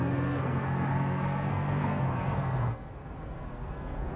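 Car engine running under way on the road, its pitch rising slightly and then holding steady. About two and a half seconds in, it cuts off abruptly to a quieter, even low rumble of road noise inside the car.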